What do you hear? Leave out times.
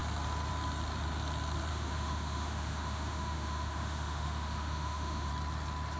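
Guru Nanak 985 combine harvester's diesel engine running steadily, a heavy low drone, while it harvests and unloads grain.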